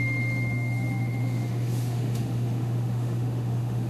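Steady low electrical or ventilation hum of the room, with a thin high-pitched tone that fades away about halfway through.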